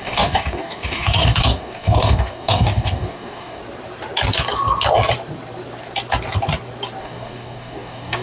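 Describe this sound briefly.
Typing on a computer keyboard.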